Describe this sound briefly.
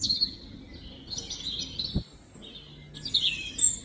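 Wild birds chirping and calling in short, repeated phrases.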